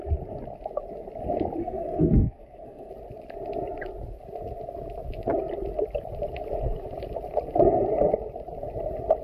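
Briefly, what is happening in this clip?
Muffled underwater sound of water moving around a camera swimming with a freediver.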